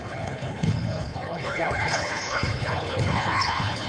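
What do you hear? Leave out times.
Basketball bouncing on a hardwood gym floor during play, with players and spectators calling out in the echoing hall.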